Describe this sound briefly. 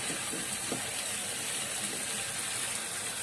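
Onions and chili paste frying in oil in a frying pan: a steady sizzling hiss, with a few light knocks as the plastic spatula stirs against the pan.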